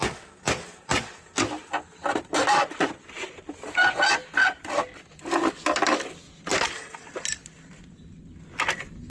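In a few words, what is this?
hatchet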